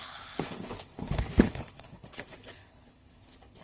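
Paper and packaging rustling and crinkling inside a cardboard box as its contents are lifted out, with a few sharp knocks and crackles in the first two seconds, then quieter handling.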